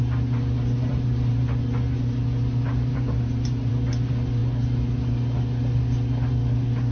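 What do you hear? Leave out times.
Top-load vertical modular washer in self-diagnostic mode, with a steady low hum throughout.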